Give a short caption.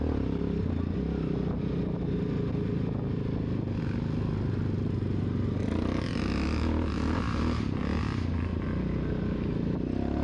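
Honda Rancher 420 ATV's single-cylinder four-stroke engine running under throttle as the quad rides off along a sandy dirt trail.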